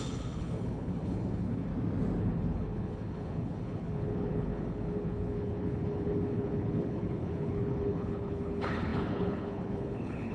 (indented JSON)
{
  "title": "Uk - Int Ambience 2 Weyland House corridor – Robsart Street SW9 London",
  "date": "2010-08-20 13:06:00",
  "description": "Urban landscape. A high tower coucil block, ovepopulated.\nRecording interior wildtracks trying to fit the busy buildings life.",
  "latitude": "51.47",
  "longitude": "-0.11",
  "timezone": "Europe/London"
}